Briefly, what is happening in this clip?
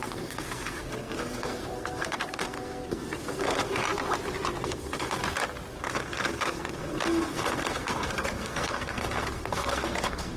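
Plastic blister packs of Tech Deck fingerboards being handled and flipped through on store display pegs.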